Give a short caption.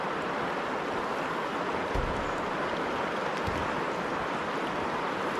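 Steady rush of a swollen, fast-flowing river, with a few soft low thumps.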